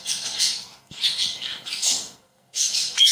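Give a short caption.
Female Indian ringneck parrot giving a series of short, harsh, raspy calls.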